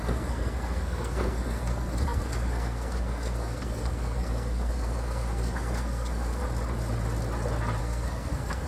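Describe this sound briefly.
CTM 9060 beet cleaner running loaded, with sugar beet rattling and tumbling through it as it is de-stoned and cleaned, over the steady low drone of the tractor and loader engines.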